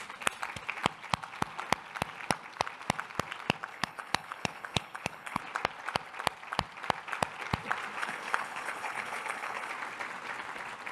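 Audience applauding, with one person's sharp claps close to the microphone at about four to five a second. The close claps stop about seven and a half seconds in while the crowd's applause runs on and fades near the end.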